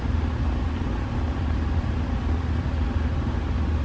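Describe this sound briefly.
A kitten purring close to the microphone: a steady low rumble.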